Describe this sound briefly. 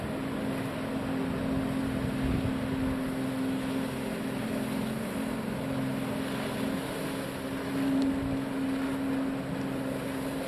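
Engine of a water jetpack's floating pump unit running steadily, forcing water up the hose to the jets that hold the flyer aloft: a steady drone with a humming tone.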